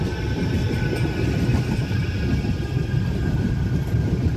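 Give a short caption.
Bombardier M5000 light-rail tram running past close by.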